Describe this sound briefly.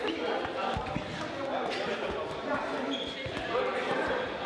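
Many people talking at once in a large sports hall, a continuous chatter of voices with a few dull thuds.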